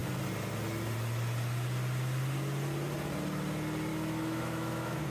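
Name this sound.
car engine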